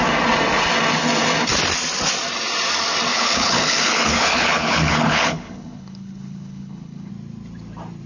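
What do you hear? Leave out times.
Diwali firecrackers going off.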